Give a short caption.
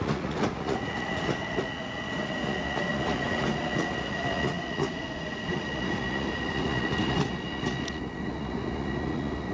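Long Island Rail Road commuter trains running past, their wheels clacking with many sharp clicks over rumbling track noise.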